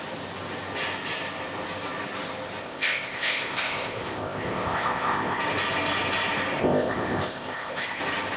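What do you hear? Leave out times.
Automatic CNC welding machine's arc crackling and spitting as it lays a weld, over a steady machine hum.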